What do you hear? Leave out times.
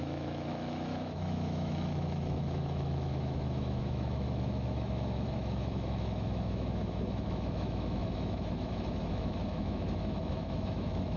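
Supermodified race car's small-block V8 engine heard from the open cockpit, running at low speed.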